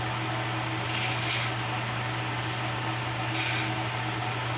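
A pot of noodle soup simmering on the stove: a steady hiss over a low hum, with two brief soft rustling swells, about one and a half seconds in and again near the end, as fried garlic is sprinkled over the noodles.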